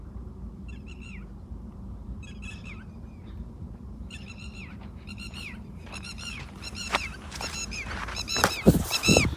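Birds calling in a run of short, arched calls, faint at first and growing louder over the last few seconds. A few heavy thumps near the end.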